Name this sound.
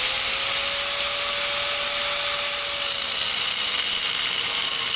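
angle grinder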